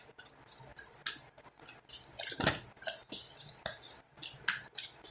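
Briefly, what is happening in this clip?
Tarot cards shuffled by hand.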